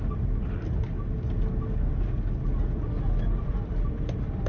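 Steady low rumble inside the cabin of an Airbus A330-300 rolling down the runway after touchdown: engine noise and wheel rumble from the landing roll, with a couple of sharp clicks near the end.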